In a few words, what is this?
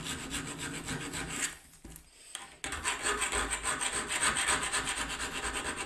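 hand file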